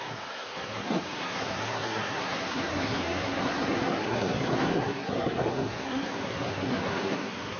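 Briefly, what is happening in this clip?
Sea surf washing on a beach, mixed with wind buffeting the microphone.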